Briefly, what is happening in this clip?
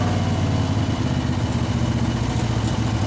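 Caterpillar RP12000E gasoline generator's engine running steadily now that its fuel-starvation fault, traced to the fuel shutoff solenoid, is cured.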